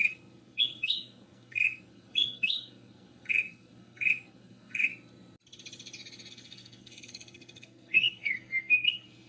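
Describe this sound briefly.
Ruby-throated bulbul (kutilang emas) singing.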